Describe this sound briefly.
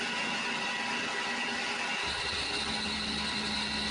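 Milling machine running, a small end mill taking light cuts between crankshaft webs as the work goes back and forth.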